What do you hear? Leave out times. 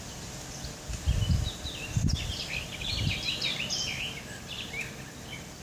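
Small wild songbirds chirping and twittering throughout in a leafy woodland edge, with a few brief low thumps.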